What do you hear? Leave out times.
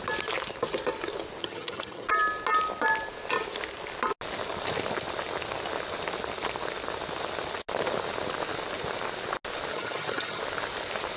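Chicken feet in a chilli sauce bubbling and sizzling in an aluminium wok.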